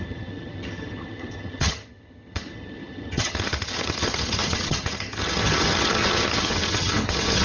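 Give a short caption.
MIG welder plug-welding sheet-steel cowl panel seams.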